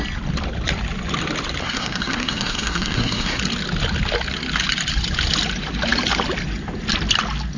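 Deps Huge Buzzbait retrieved across the water surface, its blade churning and gurgling steadily, with a sharp click about half a second in; the churning stops about six and a half seconds in, as the lure comes out of the water.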